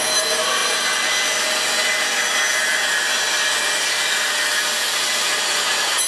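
Bandsaw running and cutting a curve through a walnut board with a lighter hardwood board glued on top: a steady whir of motor and blade in the wood, with faint hum tones, dropping out briefly near the end.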